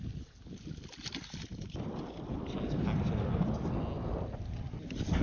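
Wind buffeting the microphone: a low, rushing rumble that comes in about one and a half seconds in and grows louder, after a quieter start with a few faint ticks.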